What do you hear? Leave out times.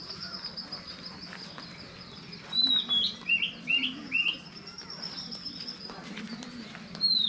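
Songbirds singing.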